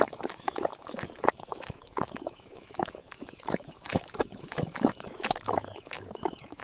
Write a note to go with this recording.
Sound of the water lapping, into the salt marshes. At the backyard, Pied Avocet and Black-headed Gulls.